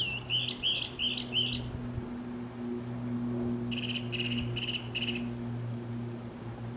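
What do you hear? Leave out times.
Small grey songbird calling from a palm.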